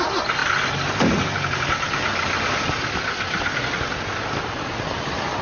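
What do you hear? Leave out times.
An old car's engine starts and runs steadily as the car pulls away.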